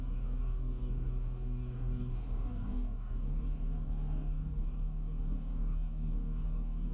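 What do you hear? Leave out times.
Car being driven: the engine runs steadily under a heavy low road rumble.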